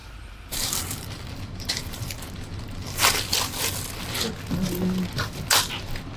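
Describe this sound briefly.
Wrapping paper rustling and crinkling as an item is unwrapped by hand.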